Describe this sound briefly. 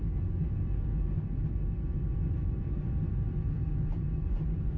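Airbus A320's CFM56 turbofan engines heard from inside the cabin spooling up for takeoff.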